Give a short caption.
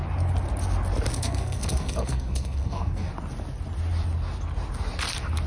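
A Barbet puppy at play on grass, close to the microphone: short scattered noises from its movements over a steady low rumble.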